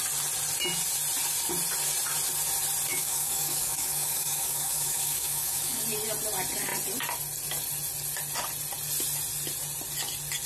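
Soaked dried baby shrimp sizzling loudly in hot oil in a metal pot, the sizzle slowly fading. A steel ladle scrapes and knocks against the pot as they are stirred, with the clicks more frequent in the second half.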